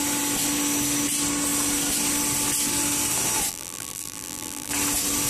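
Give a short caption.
Several automatic sachet packing machines running together.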